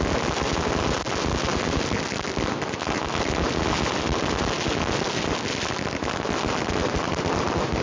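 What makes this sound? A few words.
firework cake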